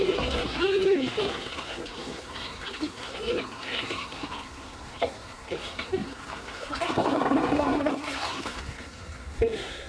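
Toilet flushing, the water rushing and swirling down the bowl.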